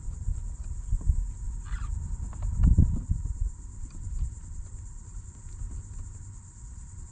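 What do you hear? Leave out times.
Steady high-pitched insect buzz, with scattered low thumps and knocks.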